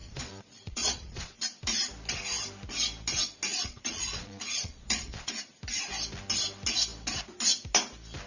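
A metal spatula scraping and stirring dry grated coconut around a metal wok as it roasts, in repeated sharp scrapes roughly two a second.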